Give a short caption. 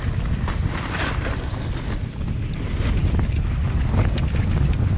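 Wind rumbling on the microphone while snowboarding downhill, with the snowboard sliding on snow.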